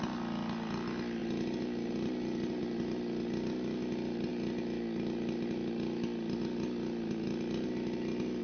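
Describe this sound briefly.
A ported big-bore Husqvarna 372XP two-stroke chainsaw running steadily.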